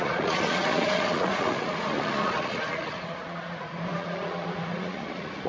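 Race car engines running at speed past the track, several pitched engine notes overlapping, the sound easing off gradually as they pull away.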